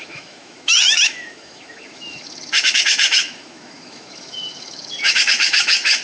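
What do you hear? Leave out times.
Black-billed magpie (American magpie, Pica hudsonia) calling in bouts of chatter.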